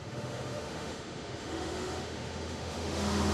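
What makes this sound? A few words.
vehicle engine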